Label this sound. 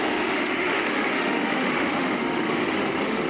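jet aircraft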